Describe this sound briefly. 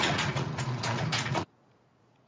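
Blake stitching machine running.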